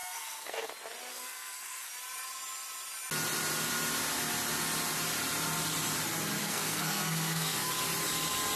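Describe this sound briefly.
Corded electric drill running in rotary mode with the hammer action off, its bit grinding a hole through a ceramic wall tile.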